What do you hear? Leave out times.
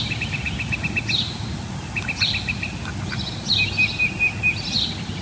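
Small songbirds chirping and trilling over and over, with short high notes and quick rattling trills, above a faint low steady rumble.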